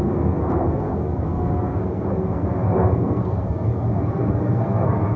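Low, steady rumble of a jet airliner's engines.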